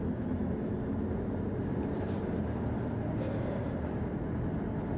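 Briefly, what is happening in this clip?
Steady low rumble of a car on the move, engine and road noise heard from inside the cabin.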